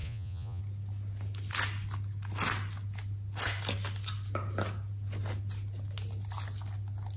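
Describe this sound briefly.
Sticky slime and soft clay squeezed, stretched and pulled apart by hand, giving irregular wet clicks and crackles with scattered louder snaps. A steady low hum runs underneath.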